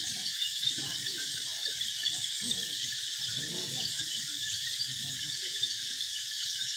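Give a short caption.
Steady, high-pitched insect chorus, with faint voices low underneath at times.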